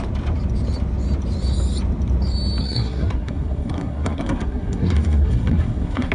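Van rolling slowly over a rough dirt driveway, heard from inside the cab: a steady low rumble with creaks and knocks from the body and suspension, and brief high squeaks about one and a half and two and a half seconds in.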